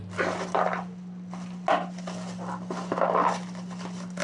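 Plastic bubble wrap being handled and crinkled in irregular rustling bursts, with one sharp click about two seconds in.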